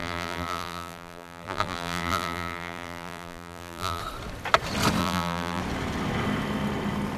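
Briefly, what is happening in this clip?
A small boat being handled on water: irregular knocks over a wash of water noise.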